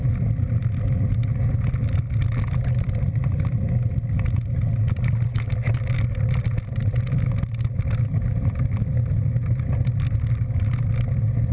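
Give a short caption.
A vehicle's engine droning steadily at constant speed, heard on board with road and wind noise, loud and unbroken throughout.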